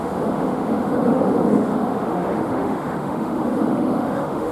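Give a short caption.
Wind buffeting the microphone over open-air ambience, a steady low rush that swells and fades, with faint, indistinct voices in the distance.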